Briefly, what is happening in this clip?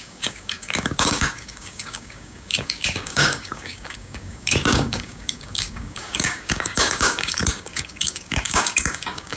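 Cat crunching and chewing right at the microphone, in irregular bursts of sharp crunches with short pauses between them.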